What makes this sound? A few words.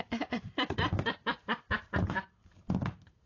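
high heels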